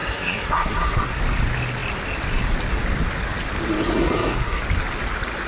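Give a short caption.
Layered forest ambience for a fantasy game.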